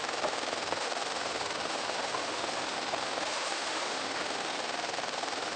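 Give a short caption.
Small stationary engine driving a rebar bending machine, running steadily with a fast, dense clatter of rapid pops.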